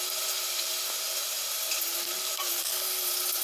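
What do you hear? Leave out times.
A steady low hum with a few sharp clicks and light knocks.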